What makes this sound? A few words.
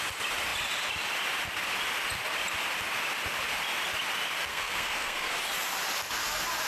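rain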